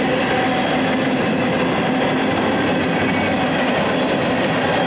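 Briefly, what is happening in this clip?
Covered hopper cars of a grain freight train rolling past at close range: a steady, loud rumble of steel wheels on rail with a steady hum running through it.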